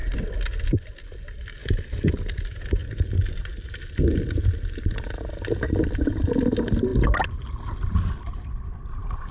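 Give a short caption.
Muffled underwater noise of moving water, heard through a diver's camera housing.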